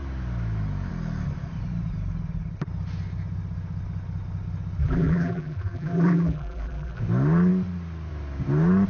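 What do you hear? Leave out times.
2023 Ford Bronco Raptor's 3.0-litre EcoBoost V6 idling through its exhaust, with three sets of about four quick throttle blips, one set in each of its quiet, normal and Baja exhaust modes.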